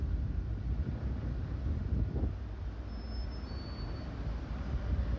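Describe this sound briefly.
A steady low rumble of background noise.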